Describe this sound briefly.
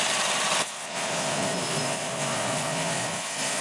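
Belt sander running, with a leather holster's stitched edge pressed against the belt to true up rough, uneven edges.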